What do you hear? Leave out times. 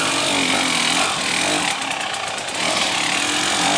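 Enduro dirt bike engines revving hard under load on a steep climb. The pitch surges up and drops again over and over as the throttle is blipped.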